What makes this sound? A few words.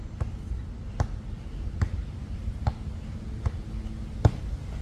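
tapping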